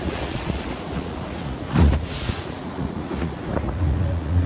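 Rushing surf and spray along the hull of an open motor launch, with wind buffeting the microphone. A single loud thump comes about two seconds in, and the boat motor's low hum grows stronger near the end.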